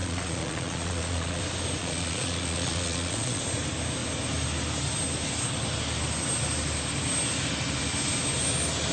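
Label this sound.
helicopter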